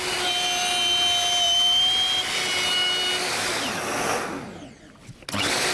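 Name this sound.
router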